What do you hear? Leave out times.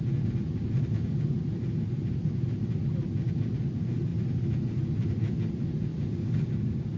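Steady low rumble of an airliner's jet engines and airflow, heard inside the passenger cabin during the climb after takeoff.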